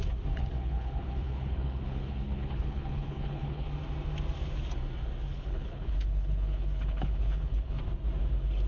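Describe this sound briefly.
A car driving along a road: steady low engine and road rumble.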